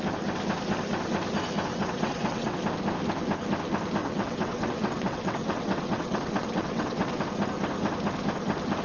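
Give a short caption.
Shaking table running, its head motion driving the deck back and forth in a fast, even, knocking rhythm, along with the wash of ore slurry and water over the table.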